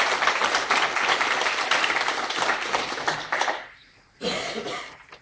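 Audience applauding: a dense patter of many hands clapping that dies away about three and a half seconds in, with a brief voice shortly after.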